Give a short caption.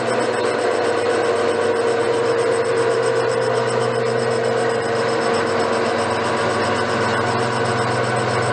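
Metal lathe running steadily as an adapter piece is machined, its motor and gears giving a constant whine.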